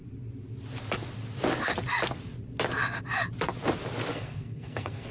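Short breathy gasps, with a few sharp clicks, the loudest a little before three and a half seconds in, over a low steady hum.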